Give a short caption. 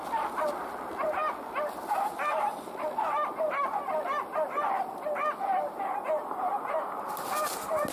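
A pack of beagles baying as they run a rabbit.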